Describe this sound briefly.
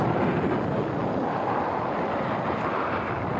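Wind buffeting the microphone: a steady rumbling rush.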